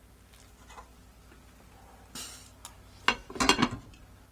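Metal spoon and lid clinking and clattering against a cooking pot of rice pilaf, a quick cluster of knocks about three and a half seconds in, after a short hiss.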